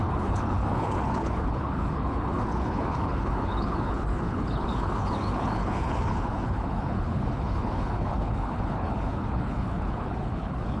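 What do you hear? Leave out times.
Steady outdoor rumble with no breaks, with a few faint high chirps here and there.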